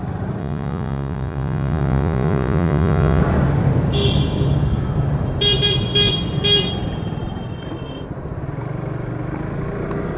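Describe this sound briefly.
Suzuki motorcycle's engine running on the road.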